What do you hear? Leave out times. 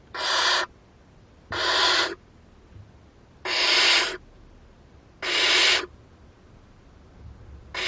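Barn owl chicks giving their rasping, hissing begging calls (the 'snoring' food call), over and over.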